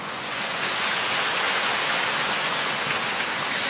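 Audience applause, steady throughout, following the end of a point in the talk.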